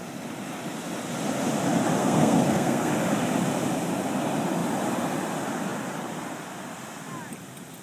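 Ocean surf: a wave breaks and washes up the beach, building to its loudest about two and a half seconds in and dying away over the next few seconds.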